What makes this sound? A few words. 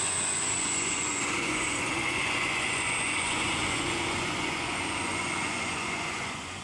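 truck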